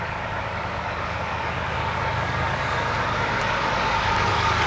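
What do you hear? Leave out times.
Two GE C45ACCTE diesel-electric freight locomotives approaching, their engines a steady low drone growing steadily louder as they near.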